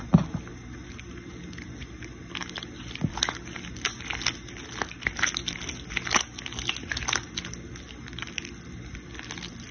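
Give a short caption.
Clear putty slime loosened with hair gel being squished and stretched between the fingers, giving quick sticky clicks and crackles.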